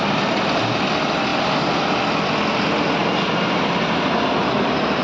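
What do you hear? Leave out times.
Tractor diesel engine running steadily under load while it works a front-mounted loader, with a faint steady whine in the noise.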